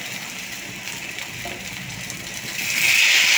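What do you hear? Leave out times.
Eggplant slices sizzling as they fry in oil in a pan.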